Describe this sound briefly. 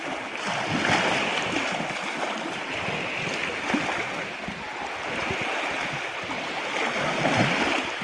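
Small waves lapping and washing at the shore.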